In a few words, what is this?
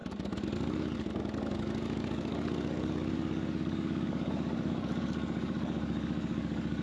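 motorcycle engine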